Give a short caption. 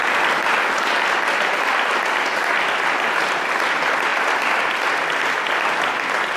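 Audience applauding, a dense even clapping that slowly grows quieter.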